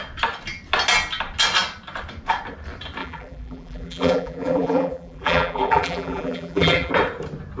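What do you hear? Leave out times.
Irregular metal clicks, clinks and taps as a motorcycle luggage rack's bolt, washers and spacer are worked into the frame mount.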